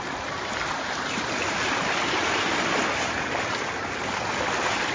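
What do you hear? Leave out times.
Rubber boots splashing and sloshing through shallow seawater as several people wade.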